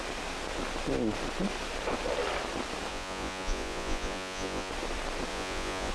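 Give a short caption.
Steady hiss from an old 16 mm film soundtrack.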